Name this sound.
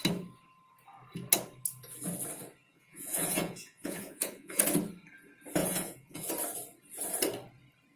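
sewing machine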